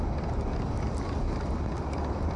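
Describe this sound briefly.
Steady low outdoor rumble with a faint hiss, broken by a few faint clicks.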